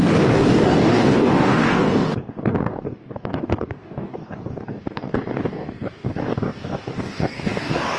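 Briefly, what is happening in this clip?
Carrier jet engines at high power on a flight deck, in several cut-together shots.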